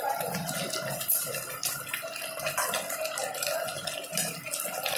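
Steel ladle stirring sugar syrup around fried balushahi in a stainless steel pot: syrup sloshing and squelching, with scattered clinks of the ladle on the pot and one sharp clink about a second in.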